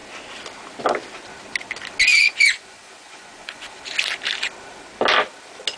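Hand deburring tool scraping the mouth of a brass 30-30 rifle case in a few short, squeaky strokes, the brass ringing thinly, then a single sharp knock near the end.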